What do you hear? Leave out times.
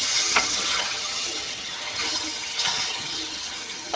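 Wooden spoon stirring chunks of potato and eggplant in an aluminium pot, with a steady sizzle from the frying vegetables and scattered sharp clicks and knocks of the spoon and pieces against the pot.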